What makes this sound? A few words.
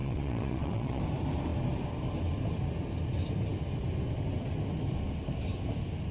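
train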